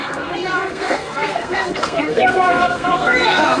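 A group of people chatting at once, several voices overlapping with no single speaker standing out.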